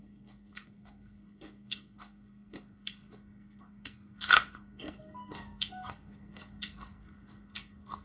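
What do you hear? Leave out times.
Chewing and biting a raw green chili pepper: crisp crunches and wet mouth clicks at irregular intervals.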